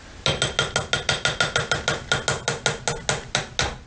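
A plastic measuring spoon tapped rapidly against the rim of a small glass jar to knock coconut oil off it: about six light clicks a second, each with a short glassy ring, stopping shortly before the end.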